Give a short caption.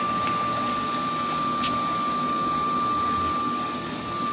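Electric air blower for an inflatable running with a steady high whine over a constant rush of air.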